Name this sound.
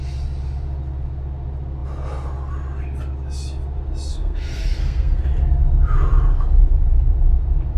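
breathing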